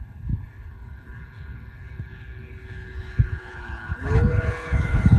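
RC model Tucano plane's motor and propeller whining as it flies overhead. It grows louder, and its pitch drops about four seconds in as it passes closest. Wind gusts buffet the microphone.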